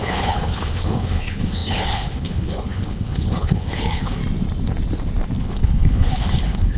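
Livestock bleating about four times in the background over a steady low rumble, with one sharp click about a third of the way in.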